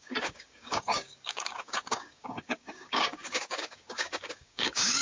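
Scattered light clicks and taps, then near the end a power drill spins up with a rising whine and runs a step bit in the hole of a thick aluminium plate, in two short bursts, cutting the steps from the back side for an even hole.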